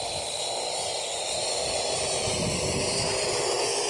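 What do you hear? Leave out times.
Parrot AR.Drone quadcopter in flight: its motors and propellers whine steadily.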